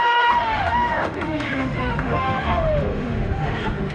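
Several voices shouting and calling out over one another, loud at first, then falling away about a second in to scattered calls.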